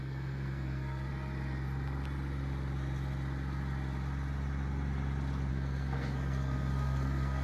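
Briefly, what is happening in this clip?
John Deere 2320 compact tractor's three-cylinder diesel running steadily while it pulls a plug aerator across the lawn.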